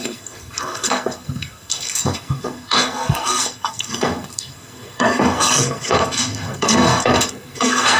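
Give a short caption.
A spatula stirring chicken pieces through a thick gravy in a nonstick frying pan, scraping the pan with irregular strokes and an occasional sharp knock.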